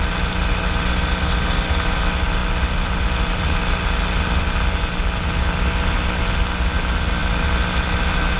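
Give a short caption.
Kolb FireFly ultralight's engine and propeller running at a steady, unchanging pitch in flight: a constant loud drone.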